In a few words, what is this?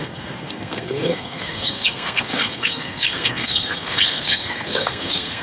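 footsteps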